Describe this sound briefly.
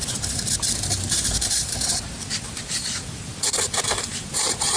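HB graphite pencil scratching on paper, sped up threefold: light, quick shading strokes.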